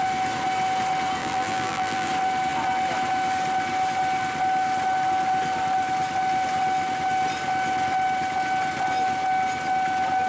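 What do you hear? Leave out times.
Railway level-crossing warning alarm sounding one steady, unbroken tone, over the rumble of a passenger train rolling slowly past and the idling of waiting motorbikes.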